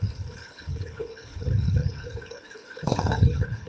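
Rice cooking in water in a steel pot on the stove, a faint low bubbling rumble that comes in irregular surges, with a short louder burst about three seconds in.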